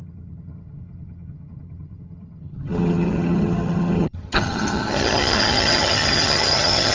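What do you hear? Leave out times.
Hydmech metal-cutting bandsaw cutting metal bar stock under flood coolant.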